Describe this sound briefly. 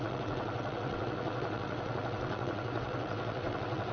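Singer Fashion Mate 3333 sewing machine running at an even speed while sewing a feather stitch, with a steady motor hum and a high whine.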